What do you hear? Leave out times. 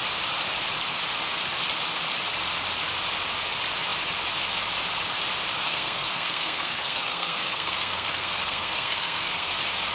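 Steady rain falling, an even hiss with small scattered drop ticks through it.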